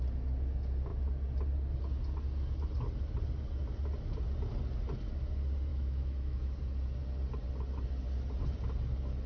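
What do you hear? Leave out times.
Steady low rumble of a Mitsubishi Canter-based microbus's engine and road noise, heard from inside the cabin while the bus is under way.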